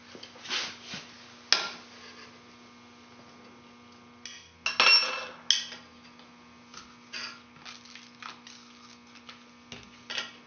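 A chisel clamped in a sharpening jig is handled and set down, with a few light clicks and a loud metallic clink about four and a half seconds in. Near the end, quick back-and-forth strokes of the chisel's steel rubbing on an extra-coarse diamond sharpening stone.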